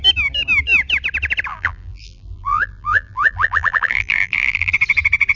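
White-rumped shama singing. A run of quick falling whistles, a short pause, then a string of rising notes that speeds up into a fast, steady rattling trill of about ten notes a second.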